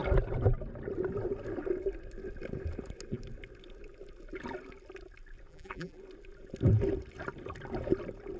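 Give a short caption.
Sea water gurgling and sloshing in irregular surges and splashes, over a steady low hum.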